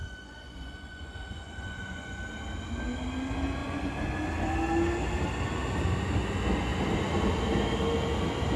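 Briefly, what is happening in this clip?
Electric multiple-unit train pulling away and accelerating. Its traction motors whine in several tones that rise steadily in pitch, over a rumble that grows louder as the train passes close.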